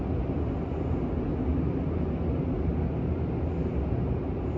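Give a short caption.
Seoul Subway Line 3 train running through a tunnel, heard from inside the carriage.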